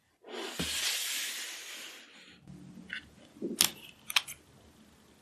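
A baking sheet lined with parchment paper sliding with a long, even scraping rustle, then two sharp, crisp crackles a little over half a second apart as a baked chocolate cookie is lifted off the parchment.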